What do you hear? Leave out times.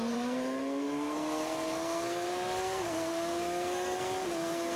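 Sport motorcycle engine heard onboard at track speed, its pitch climbing hard through the gears with short steps at each shift.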